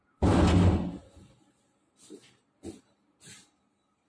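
A door bangs shut with a heavy thud that dies away over most of a second, followed by three faint knocks.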